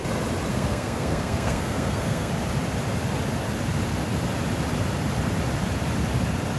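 Rushing water of a small mountain river, a steady noisy wash that steps up in loudness about half a second in.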